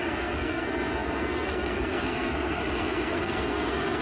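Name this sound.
jet airliner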